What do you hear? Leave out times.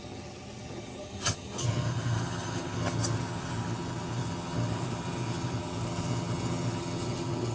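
TIG welding arc on steel: a sharp click.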